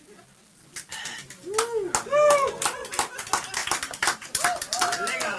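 Audience clapping, starting about half a second in, with voices calling out in drawn-out rising-and-falling cries over it.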